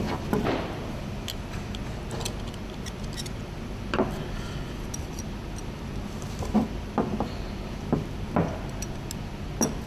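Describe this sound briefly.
Steel parts of a jack plane (blade, cap iron, lever cap) being handled and set down on a wooden bench: scattered clicks and clinks of metal on metal and on wood.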